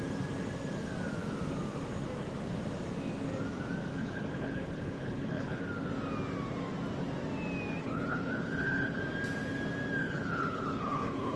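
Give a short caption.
A truck's reversing alarm beeps steadily over a low engine rumble.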